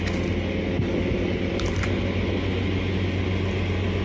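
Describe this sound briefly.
A handful of light clicks at irregular intervals: a diamond-painting drill pen picking square drills from a plastic tray and pressing them onto the canvas, over a steady low hum.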